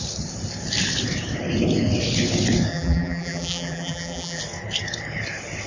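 Rustling of tall grass and brush against an e-bike as it is walked and manoeuvred through the undergrowth, with a swell of low rustling about a half to two and a half seconds in.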